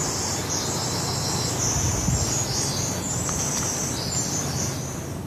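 A faint, high-pitched rapid trill lasting about five seconds, stepping up and down in pitch from section to section, from a small animal in the woods.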